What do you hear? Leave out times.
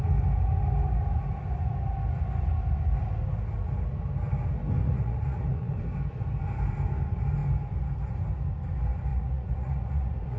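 Dubai Metro train running at speed, heard from inside the car: a steady heavy rumble of wheels on rail with a faint steady motor whine above it.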